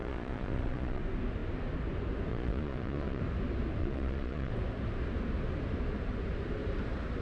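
Loud, steady rush of water and a rider's body sliding down the inside of an enclosed fibreglass tube body slide (WhiteWater West AquaTube): a continuous rumbling wash with no breaks.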